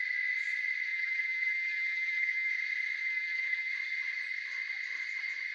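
Steady, unbroken high-pitched drone of insects. Fainter, lower scattered sounds join about three and a half seconds in.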